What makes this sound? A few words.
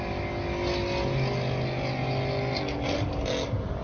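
car engine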